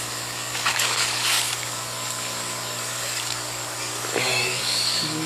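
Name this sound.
paper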